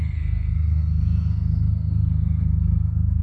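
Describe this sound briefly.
Baby macaque giving short, high, falling coos.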